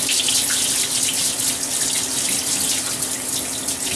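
Tap water running steadily into a kitchen sink, with a faint steady hum underneath.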